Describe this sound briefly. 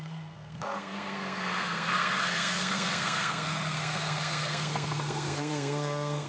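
Lada 2107 rally car's four-cylinder engine revving hard, its pitch climbing through each gear and dropping on every shift and lift, over several passes joined by sudden cuts.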